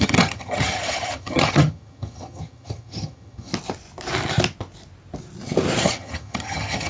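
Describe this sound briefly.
Scissors cutting through brown packing tape on a cardboard box: tape tearing and blades scraping on cardboard, in many short irregular bursts with sharp clicks.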